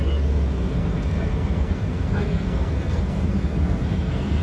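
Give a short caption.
Street noise: a loud, steady low rumble of traffic, with people's voices calling out over it.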